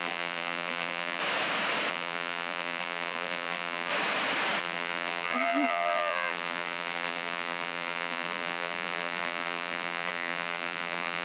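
Steady rush of a rocky mountain creek and its small cascade. About five and a half seconds in, a person gives one short whoop that falls in pitch.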